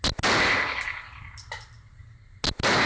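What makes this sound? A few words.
pistol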